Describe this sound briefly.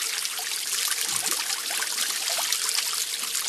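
Water trickling and pouring steadily into a concrete pond, with a few faint small splashes.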